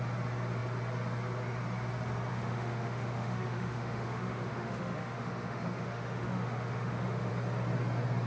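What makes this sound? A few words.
hum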